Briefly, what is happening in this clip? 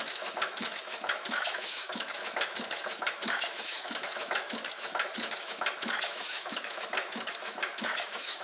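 Old Benz stationary engine running steadily, its moving parts making a rapid, even metallic clicking.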